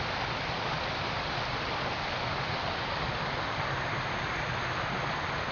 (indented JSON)
{
  "title": "Balian River, Sec., Balian Rd.New Taipei City - Stream",
  "date": "2012-07-16 07:01:00",
  "description": "Stream of sound, birds\nSony PCM D50",
  "latitude": "25.10",
  "longitude": "121.63",
  "altitude": "37",
  "timezone": "Asia/Taipei"
}